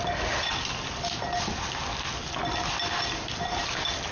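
Hands squeezing and kneading marzipan, sugar and egg white together in a glass bowl: faint squishing and scraping with scattered light clicks, and one sharp click at the start.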